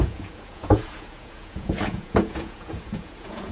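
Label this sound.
footsteps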